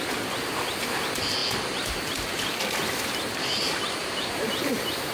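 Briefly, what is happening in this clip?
Outdoor ambience: a steady hiss with a faint, fast, high ticking through most of it, and scattered sharp knocks and clicks.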